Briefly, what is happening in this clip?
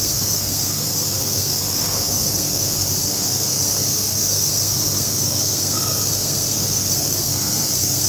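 Steady high-pitched drone of a summer insect chorus, with a low steady hum underneath.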